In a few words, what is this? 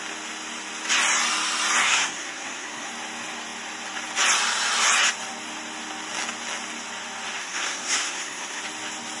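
gas torch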